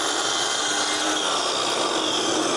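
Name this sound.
mitre saw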